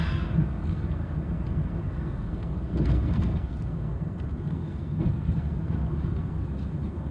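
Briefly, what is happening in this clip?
A car driving, heard from inside the cabin: a steady low rumble of engine and road noise.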